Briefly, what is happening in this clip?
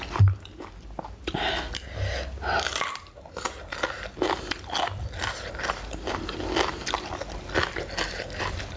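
A person chewing and crunching mouthfuls of spicy green papaya salad (som tam) with raw vegetables, in a dense run of short, quick crunches and mouth clicks.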